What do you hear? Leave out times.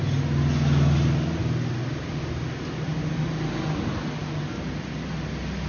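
Background road traffic.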